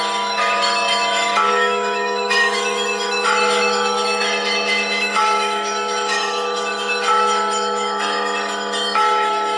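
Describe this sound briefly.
Orthodox church bells rung by hand from a belfry, the clappers pulled by ropes.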